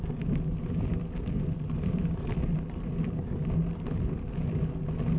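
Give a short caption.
Mountain bike rolling fast over a gravel track, heard through a bike-mounted action camera: a steady rumble of tyres on loose stones and frame vibration, with wind on the microphone.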